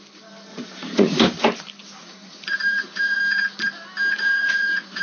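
Multimeter continuity beeper sounding a steady high beep from a little over two and a half seconds in, broken by several short gaps while the repaired heated-grip wiring is squeezed and flexed to look for an intermittent break. A few brief handling rustles come before it.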